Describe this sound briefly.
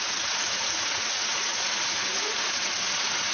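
Vegetables in sauce sizzling steadily in a hot pan while being stirred with a silicone spatula, with boiled spaghetti tossed in among them.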